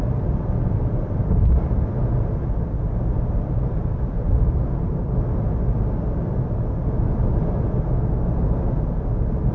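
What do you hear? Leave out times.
Steady low rumble of tyre and road noise from a car driving at highway speed, heard from inside the cabin.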